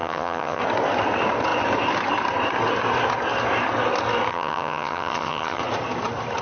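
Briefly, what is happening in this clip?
G-scale garden railway train rolling along the track, heard from on board: a steady rolling rumble with many small clicks from the wheels on the rails.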